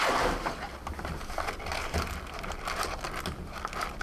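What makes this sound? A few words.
plastic wrap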